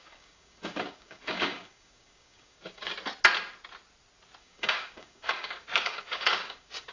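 Polystyrene beehive outer cover being set on the hive body and its metal latch fastened: a string of light knocks and clicks, with one sharp click about three and a half seconds in and quicker clicks near the end.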